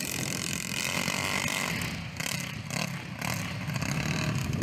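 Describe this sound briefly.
Racing kart powered by twin Predator single-cylinder four-stroke engines, running hard as it pulls away. The engine note grows fainter as the kart goes far off.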